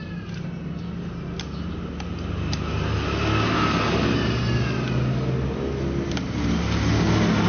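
Road traffic passing: motor vehicle engines running, growing louder from about two and a half seconds in. A few sharp clicks sound on top of it.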